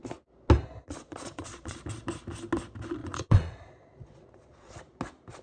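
Plastic supplement tubs handled on a kitchen counter: quick taps, knocks and rubs from fingers and lids, with a heavier thud as a tub is set down about a second in and another about three and a half seconds in.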